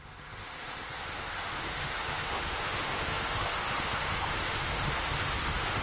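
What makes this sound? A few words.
rushing noise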